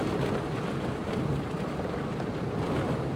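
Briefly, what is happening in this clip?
Nature ambience of steady water noise, an even wash with faint scattered ticks through it.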